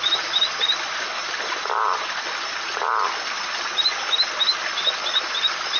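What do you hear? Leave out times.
Frogs calling.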